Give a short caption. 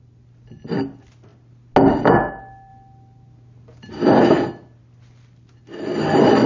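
A dish slid across a table again and again.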